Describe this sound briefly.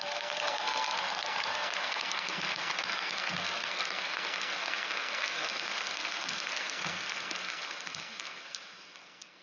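Audience applauding.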